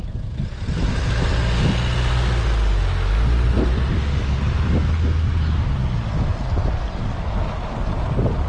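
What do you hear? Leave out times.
Gusting wind buffeting the microphone of a moving Segway rider.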